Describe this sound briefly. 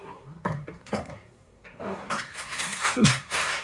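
Newborn baby making short, falling grunting cries, half laugh and half whimper.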